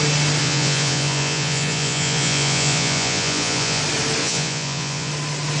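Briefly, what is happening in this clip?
Multi-spindle CNC mortising machine running.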